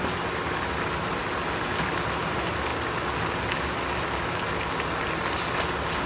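Tomato and white-bean stew simmering in a stainless-steel pan, a steady soft bubbling.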